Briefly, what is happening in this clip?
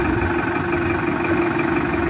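Heavy diesel engine idling steadily.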